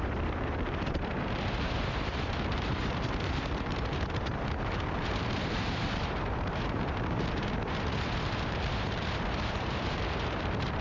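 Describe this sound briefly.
Wind rushing over the microphone of a camera on a moving motorcycle, with steady engine and road noise underneath.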